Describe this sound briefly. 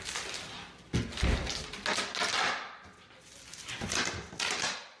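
Large cardboard shipping box being handled and opened: a series of about five thumps and scrapes of cardboard.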